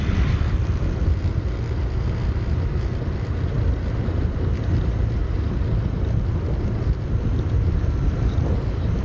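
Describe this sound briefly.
A motorbike riding at speed.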